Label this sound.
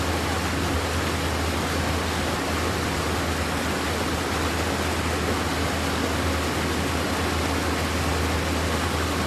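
stream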